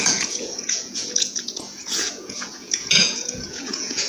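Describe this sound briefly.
Close-up mouth sounds of a man eating chicken feet: irregular chewing and smacking.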